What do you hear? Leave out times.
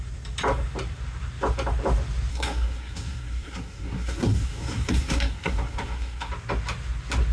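Screwdriver working on a door knob's screws.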